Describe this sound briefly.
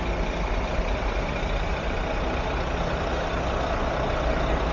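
Street traffic with a heavy vehicle's engine running close by: a steady low rumble over an even wash of traffic noise.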